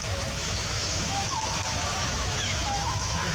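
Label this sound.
bird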